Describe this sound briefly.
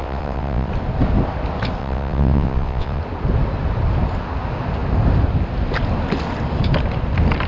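Wind buffeting the microphone of a camera on a fishing kayak over water slapping against the hull, with occasional sharp clicks.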